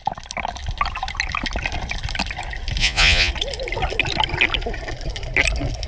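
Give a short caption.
Underwater rushing and bubbling water noise heard through a submerged camera during a freedive.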